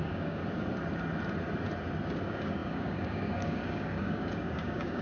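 High-pressure propane burner under a crawfish boil pot running with a steady, loud, low rumbling noise, the water in the pot at a rolling boil.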